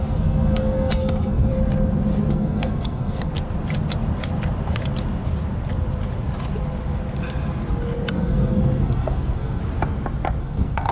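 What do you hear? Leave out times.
Plastic clicks and scrapes as a flexible pour spout is fitted and screwed onto a 5-litre plastic jug of AdBlue.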